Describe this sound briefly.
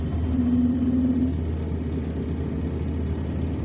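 Bus engine and air compressor running, heard from inside the saloon as a steady low drone with a constant humming tone on top.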